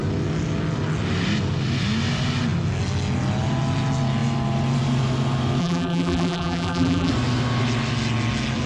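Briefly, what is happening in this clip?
A vehicle engine running hard at high revs, its pitch wavering up and down.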